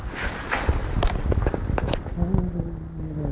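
A few sharp, separate taps or clicks, then a person's voice held on one long, slightly falling sound through the last second and a half.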